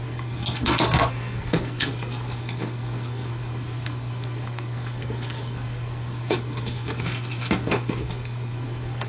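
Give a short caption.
Small metal clicks and clinks of a screwdriver and small metal parts being handled during assembly.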